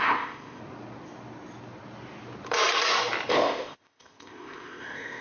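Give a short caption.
Stand mixer working dough in a steel bowl.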